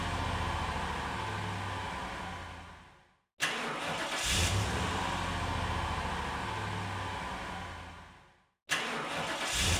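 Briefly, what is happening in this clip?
Car engine start, repeated.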